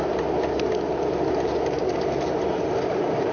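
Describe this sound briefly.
Traxxas TRX4 scale RC crawler with a Hobbywing Quicrun Fusion motor, its motor and geared drivetrain whirring steadily as it crawls over rock, with a few sharp knocks of tyres and chassis on stone.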